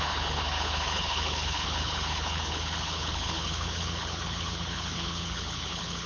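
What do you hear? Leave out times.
Tractor engine running steadily while driving a New Holland MowMax seven-disc mower that is cutting alfalfa.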